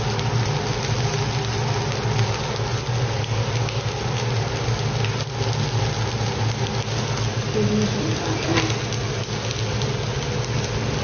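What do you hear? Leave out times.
Green beans and squash sizzling steadily as they fry in a pan, over a steady low hum, with a few brief knocks of the stirring spoon against the pan.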